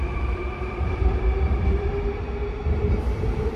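Seoul Subway Line 2 electric train pulling out of the station: its traction motors whine in a slowly rising pitch over the low rumble of the wheels as it picks up speed.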